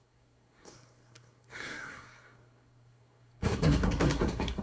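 Loud, rapid knocking on a room door, a fast run of hard knocks lasting about a second and a half near the end. Before it, a soft short hiss about two seconds in.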